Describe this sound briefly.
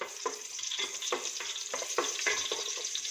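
Raisins and cashew nuts sizzling in hot ghee in an aluminium pot.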